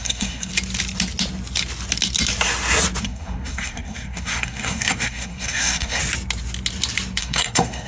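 A glow plug's wire connector being worked loose and unplugged by hand: a few sharp clicks with light scraping and rustling in between.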